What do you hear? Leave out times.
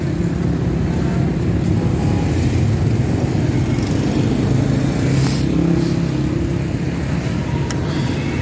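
Steady low rumble of motor traffic from the street, with a few faint scrapes and clicks as a metal scraper stirs corn cobs through hot sand in an iron roasting pan.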